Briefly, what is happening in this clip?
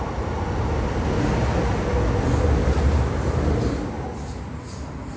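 MTR M-train electric multiple unit pulling away from a platform.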